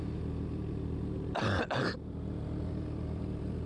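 A person coughs hard twice in quick succession, about one and a half seconds in, a heavy cough, over a motorcycle engine idling steadily.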